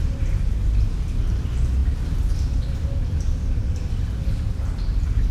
inner yard window, Piazza Cornelia Romana, Trieste, Italy - phone call